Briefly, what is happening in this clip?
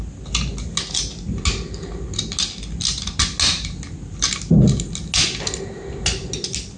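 Small plastic clicks and snaps, irregular and close together, as a mini transforming toy car is handled and its parts are folded and pushed into place.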